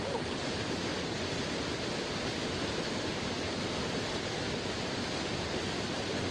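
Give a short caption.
Steady, unbroken rush of a swollen mountain stream tumbling over rocks, carrying much more water than normal after heavy rain.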